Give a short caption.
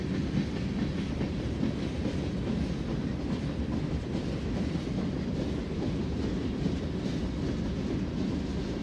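Freight cars of a long BNSF mixed freight train rolling past: a steady rumble and clatter of steel wheels on the rails.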